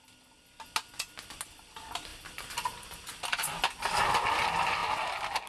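Walk-behind lawn mower being handled off a lift table and rolled across a concrete floor, engine off: scattered clicks and knocks, then a rattling rumble from its wheels and frame that is loudest near the end.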